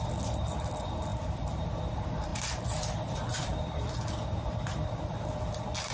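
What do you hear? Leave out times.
Scissors snipping the excess lace off a lace-front wig at the hairline.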